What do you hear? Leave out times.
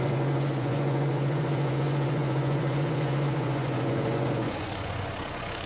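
A 6x6 off-road trial truck's diesel engine held at high revs under heavy load as the truck crawls through deep mud ruts, with a high whistle that rises and falls with the throttle.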